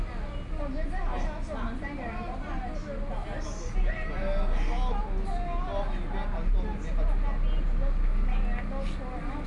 Rainy Day, Sitting in front of a convenience store, Out of people in the temple and from, Sound convenience store advertising content, Binaural recordings, Zoom H4n+ Soundman OKM II